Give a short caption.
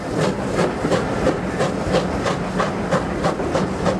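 Steam train of a BR Standard 4 2-6-4T tank locomotive and its coaches pulling away past, with steam hiss and the wheels clattering over the rail joints.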